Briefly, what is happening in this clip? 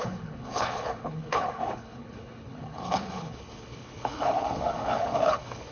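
Chef's knife slicing red onion on a plastic cutting board.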